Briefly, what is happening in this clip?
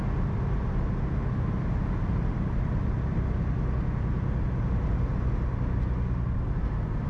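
Steady low drone of a truck's engine and tyres on the road, heard from inside the cab while cruising.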